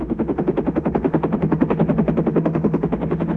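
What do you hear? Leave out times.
Helicopter rotor chopping in a rapid, steady pulse over a constant low hum.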